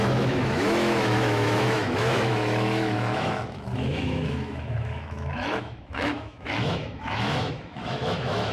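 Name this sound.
monster truck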